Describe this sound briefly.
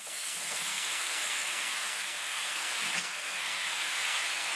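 Sausage slices crackling lightly in hot oil, with a few clicks.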